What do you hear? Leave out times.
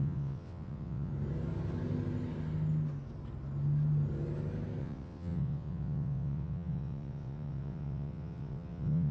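Peterbilt 379's Caterpillar 3406E diesel heard from inside the cab, idling steadily.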